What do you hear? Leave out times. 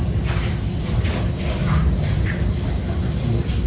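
A steady, high-pitched midsummer insect chorus, with a constant low rumble underneath.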